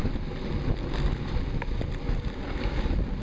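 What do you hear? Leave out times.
Wind buffeting the microphone of a bicycle-mounted camera moving at about 15 mph: a loud, constant low rumble that flutters throughout, with no breaks.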